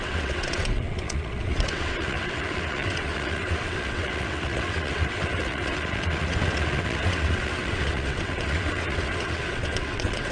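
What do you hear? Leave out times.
Steady wind rush and low rumble buffeting an action camera's microphone on a road bike coasting fast downhill on asphalt.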